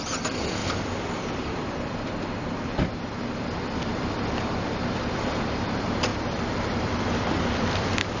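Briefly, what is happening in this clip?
Car engine running and growing louder as a car pulls away, with a couple of sharp clicks along the way.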